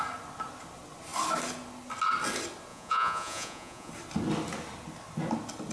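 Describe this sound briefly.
Sharp little clicks and light wooden clacks as a pallet brush, a thin stick faced with fine sandpaper, is worked against an organ's swell pallets to clean off debris.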